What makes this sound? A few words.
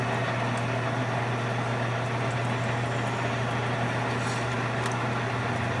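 lathe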